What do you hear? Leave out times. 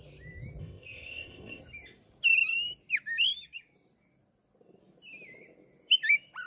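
Black-breasted oriental magpie-robin (kacer dada hitam) singing: loud, sharp whistled notes and quick sweeping chirps in short bursts, separated by brief pauses.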